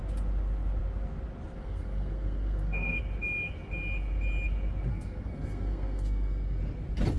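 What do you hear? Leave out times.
Inside a Lisbon Metro train car: a steady low rumble from the train.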